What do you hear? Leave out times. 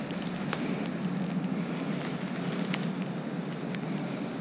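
Steady rain and wind noise.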